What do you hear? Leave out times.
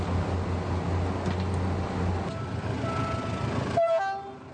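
Philippine National Railways diesel train sounding its multi-tone horn again and again.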